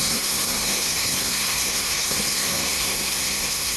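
Nitrogen leak-test pressure venting out of a Hyundai Santro Xing's AC system through the charging machine's valve: a steady, loud gas hiss as the pressure drops.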